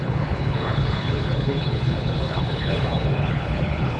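Steady background road-traffic noise, an even low rumble with no distinct events.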